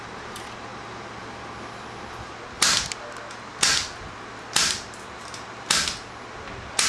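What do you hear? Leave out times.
Spring-loaded punch-down tool snapping as it seats cable wires into a patch panel's terminals.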